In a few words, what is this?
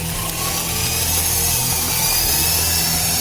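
RC helicopter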